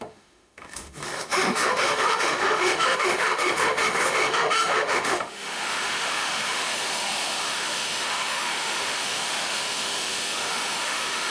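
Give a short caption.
A hand file rasping in quick strokes to enlarge a lock hole in a metal door edge.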